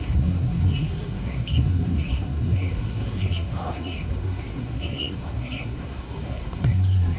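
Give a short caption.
Birds chirping faintly, a string of short, quick chirps through most of the stretch, over a low background rumble.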